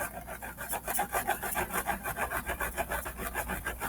Sound effects > Objects / House appliances
Rubbing a Pencil against Domino's Pizza Box
I had no other cardboard object in the house so I got a pencil and my laptop and went downstairs to the kitchen and went up to the pizza and started rubbing the pencil against the outside of the lid of the Domino's Pizza Box which is slightly open (which the box is made out of cardboard and Domino's is the name of the brand that made the pizza and box) the pizza box was on the downstairs counter which is made out of granite i think
Dare2025-10, pizza